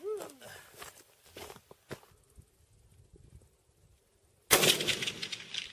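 A single rifle shot about three-quarters of the way through, sudden and loud, its report trailing away over about a second and a half.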